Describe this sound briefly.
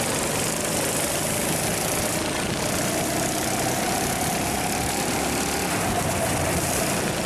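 Rental go-kart engine under racing load, heard onboard from the driver's seat: its pitch rises and falls slowly as the kart accelerates along the straights and eases into the corners, over a dense rushing noise, with other karts running close by.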